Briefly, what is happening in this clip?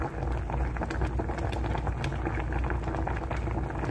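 Shrimp and vegetable soup boiling in a pot: a steady, dense bubbling with many small pops.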